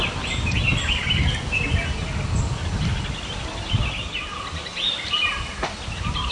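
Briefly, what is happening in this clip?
Several wild birds calling and singing in forest, many short chirps overlapping.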